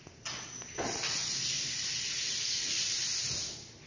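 A steady hissing noise that rises about a second in and holds evenly until it stops shortly before the end.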